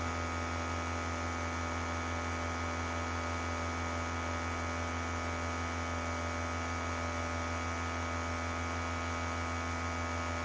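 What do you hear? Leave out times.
12-volt All Top 150 PSI portable air compressor running continuously with a loud, steady electric-motor hum, pumping a 2-gallon tank up toward about 140 psi.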